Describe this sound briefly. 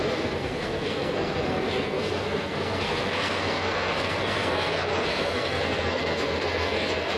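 Canadian Pacific Holiday Train's diesel locomotive sounding its air horn in long blasts as it approaches.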